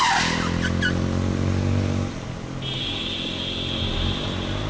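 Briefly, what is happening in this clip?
Motorcycle engine running as it rides past close by.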